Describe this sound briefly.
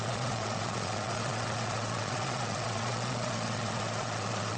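A steady low hum under a faint even hiss, unchanging throughout, with no distinct strokes or knocks.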